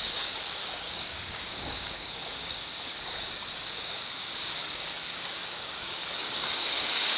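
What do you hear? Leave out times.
Gentle surf in the shallows of a sandy beach.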